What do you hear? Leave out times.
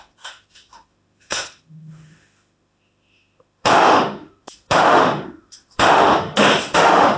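A .25 ACP pocket pistol fired.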